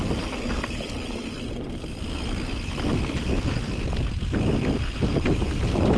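Mountain bike descending dirt singletrack: wind rushing over the microphone and tyres rolling on dirt, with scattered clicks and rattles from the bike over bumps. It grows louder in the second half.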